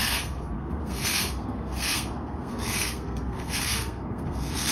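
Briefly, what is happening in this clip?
Hard-bristle broom sweeping dirt and grass clippings across concrete paving blocks.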